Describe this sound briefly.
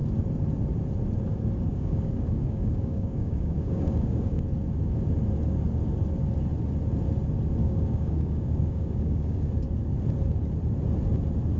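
Airbus A320-232's IAE V2500 turbofan engines at climb power, heard inside the cabin over the wing: a steady low rumble with a faint steady hum above it.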